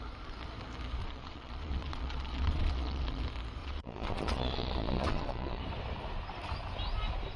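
Outdoor ambience dominated by wind rumbling on a phone microphone over a steady wash of noise, with a sudden brief break about three and a half seconds in.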